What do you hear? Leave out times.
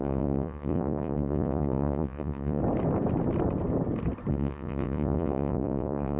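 Wind buffeting the microphone during a bicycle ride on an asphalt path, with steady rolling noise and frequent small rattles and clicks from the bike.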